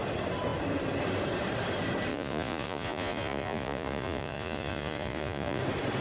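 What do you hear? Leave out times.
Cars of an intermodal freight train rolling past close by: a steady rumble of steel wheels on the rails with repeated clickety-clack as the wheels cross the rail joints.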